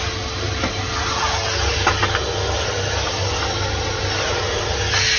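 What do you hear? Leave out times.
Henry HVR200 620 W cylinder vacuum cleaner running with a steady motor whine and rushing suction. Its floor tool and hose scrape and knock against the floor as they are moved about.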